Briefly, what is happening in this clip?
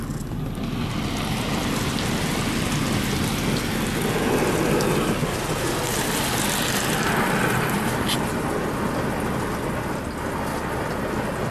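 Water Wizard 2.0 automatic car wash spraying clear coat protectant over a van, heard from inside the cabin: a loud, steady rush of water against the body over a low pump hum.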